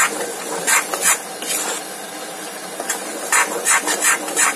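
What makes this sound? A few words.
spatula stirring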